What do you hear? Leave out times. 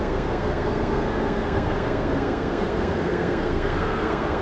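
A car engine running steadily at low speed, with a low rumble.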